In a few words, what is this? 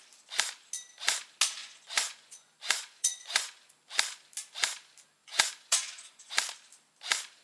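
airsoft gun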